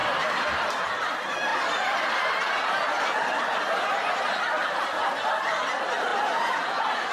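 A crowd of people laughing, many voices at once.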